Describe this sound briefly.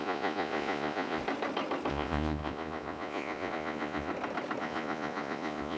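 An engine idling with a rapid, even knocking beat.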